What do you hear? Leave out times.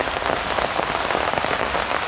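Heavy rain pouring steadily, a dense even patter.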